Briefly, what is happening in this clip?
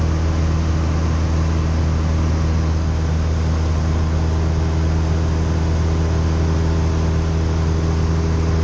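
Cessna 172M's four-cylinder Lycoming O-320 engine and propeller droning steadily in cruise flight, heard inside the cockpit: a constant low hum that holds one pitch throughout.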